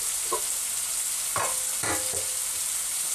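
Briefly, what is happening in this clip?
Fried rice sizzling in a frying pan over a gas flame while a metal spatula stirs and scrapes it.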